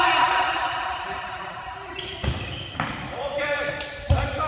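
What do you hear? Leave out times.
Futsal ball being kicked and knocking on a hard gym floor a few times.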